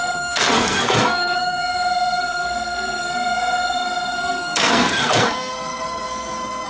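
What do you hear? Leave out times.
DNP DS-RX1 dye-sublimation photo printer printing a queued print.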